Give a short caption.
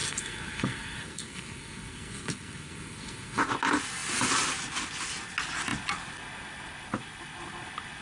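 Stiff printed card being handled by hand, pieces pressed out of a die-cut sheet and folded.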